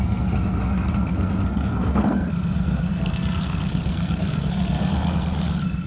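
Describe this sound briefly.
Fox-body Mustang drag car's engine running loudly at low speed as it moves through the pits, with a deep, steady rumble.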